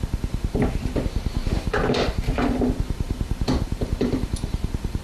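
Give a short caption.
Battery spot welder zapping 18650 lithium cells: a series of sharp snaps, about half a dozen spread through.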